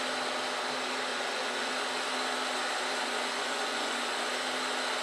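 Milling machine spindle running steadily with a constant hum, driving a small end mill in a Volstro rotary milling head through a light cut in aluminum.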